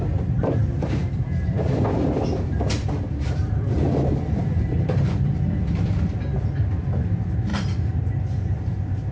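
Shop ambience: a steady low rumble with scattered short clicks and knocks.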